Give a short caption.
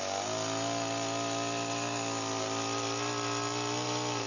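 Proquip Quantum mini chainsaw's small two-stroke engine running steadily at high speed.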